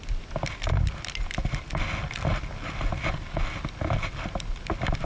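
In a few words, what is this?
footsteps in snow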